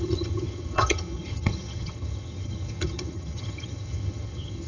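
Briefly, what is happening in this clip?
Raw chicken pieces being dropped into a metal cooking pot, with a few sharp knocks of meat and hand against the pot.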